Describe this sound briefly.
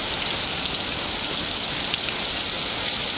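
Steady heavy rain falling, an even hiss.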